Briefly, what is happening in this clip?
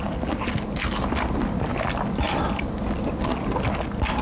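Close-miked eating sounds: spicy Buldak stir-fried noodles being slurped and chewed, with a steady run of wet mouth clicks and smacks and a few longer slurps.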